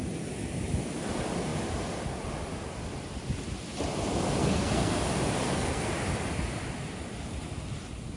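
Ocean shore break on a sandy beach. A wave's foam washes up the sand, then about three and a half seconds in another wave breaks close to shore and its wash surges up the beach, the loudest part, before easing off.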